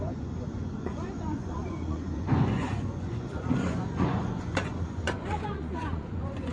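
Construction-site background: a steady low engine hum with indistinct voices, and two sharp knocks a little past the middle.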